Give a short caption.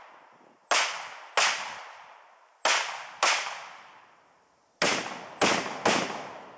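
Semi-automatic gunfire during a timed stage.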